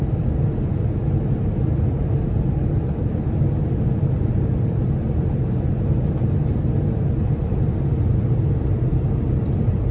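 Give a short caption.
Cabin noise of an Airbus A350-900 in flight: a steady low rumble of its Rolls-Royce Trent XWB engines and the airflow over the fuselage, unchanging throughout.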